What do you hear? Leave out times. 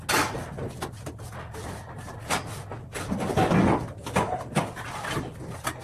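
Cement plaster being worked onto a concrete block wall by hand: irregular scrapes, slaps and taps of the trowel on the mortar and wall.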